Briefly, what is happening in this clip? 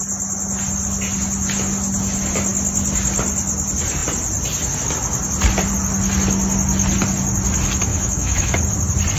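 Crickets chirping steadily at night, with scattered footsteps and a faint low hum underneath.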